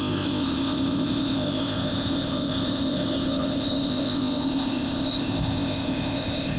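Beatbot AquaSense robotic pool cleaner's pump and drive motors running steadily as it crawls along the pool floor, heard underwater: a steady hum on one strong tone over a hiss, with a slightly lower second tone joining near the end.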